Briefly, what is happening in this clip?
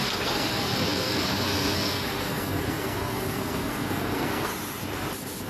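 Muratec automatic cone winder running in a spinning mill: a steady, dense mechanical noise from its many winding heads.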